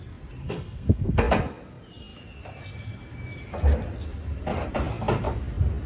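Irregular knocks and scraping sounds of hard objects being handled, loudest a little over half a second in and again about three and a half seconds in.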